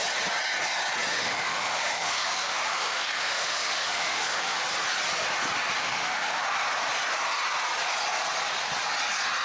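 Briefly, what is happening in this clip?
A blue streamlined A4-class steam locomotive working past with its train of coaches, the exhaust and running noise mixed into a steady rush of wind.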